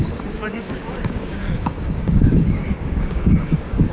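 Sounds of an outdoor small-sided football match: distant players' voices, a few sharp knocks of the ball being kicked, and low rumbling from wind on the microphone.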